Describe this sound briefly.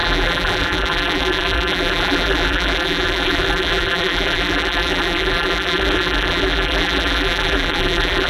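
Steady hiss with a low hum and a few faint steady tones, unchanging throughout: constant machine-like background noise.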